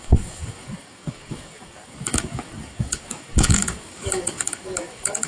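Clusters of quick, sharp clicks from keys being typed on a keyboard close to the microphone, with two louder dull thumps, one under half a second in and one about three and a half seconds in.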